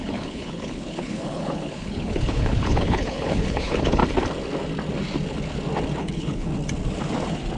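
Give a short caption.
Mountain bike ridden fast down a rooty dirt trail: tyres rolling over dirt and the bike rattling, with many sharp knocks over roots and bumps.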